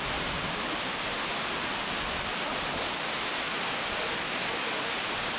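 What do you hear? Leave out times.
Kanto Lampo waterfall's water rushing down its rock steps: a steady, even roar of falling water with no breaks.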